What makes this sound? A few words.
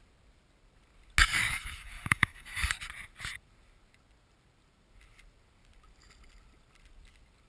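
kayak paddle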